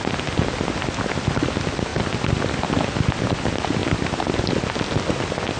Sirutėnai, Lithuania, melting snow
Noises of the melting snow in the sun. Contact microphones.
Utenos apskritis, Lietuva, 14 March 2022, 17:10